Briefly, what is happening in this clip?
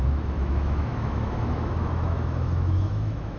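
Car driving along: steady engine and road noise with a low rumble.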